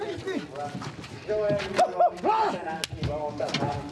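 Voices calling out in short bursts, with a few sharp knocks in between.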